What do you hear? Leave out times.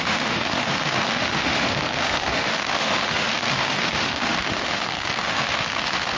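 Rain falling on an umbrella overhead: a dense, steady spatter of drops.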